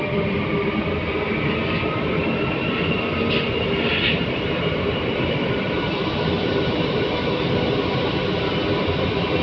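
Metro Manila MRT Line 3 train car running on its elevated track, heard from inside: a steady rumble with faint steady tones, and brief higher-pitched sounds about one and a half and three and a half seconds in.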